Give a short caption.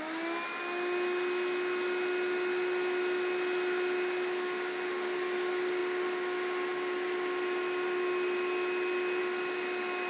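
Hoover vacuum cleaner switched on.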